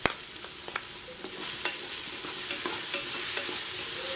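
Onions, tomatoes and spices frying in oil in an open aluminium pressure cooker, sizzling steadily while asafoetida powder is sprinkled in. There is a sharp tap just after the start. The sizzle grows louder from about one and a half seconds in as the masala is stirred with a spoon, with light clicks of the spoon against the pan.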